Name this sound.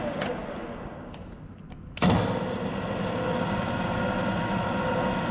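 drill press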